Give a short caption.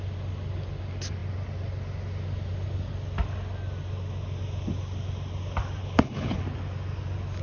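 Fireworks going off: a series of sharp bangs.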